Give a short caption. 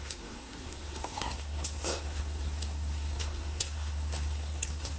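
A person chewing fried fish and rice eaten by hand: soft close-up mouth clicks and smacks, scattered irregularly, over a steady low hum.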